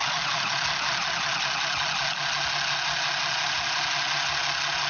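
Handy Stitch battery-powered handheld chain-stitch sewing machine running as it stitches through cotton fabric. It makes a loud, steady mechanical noise that starts suddenly and stops suddenly after about five seconds.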